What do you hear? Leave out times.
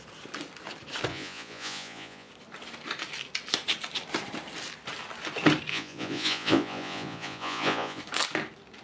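Cellophane-wrapped cardboard boxes of small firecrackers being handled.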